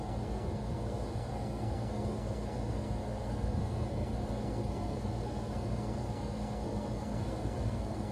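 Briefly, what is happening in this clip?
A steady engine drone runs throughout.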